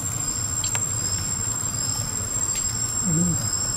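Forest insects calling: one steady high-pitched whine throughout, with a second, lower high insect call pulsing about once a second. A brief faint low voice-like sound comes about three seconds in.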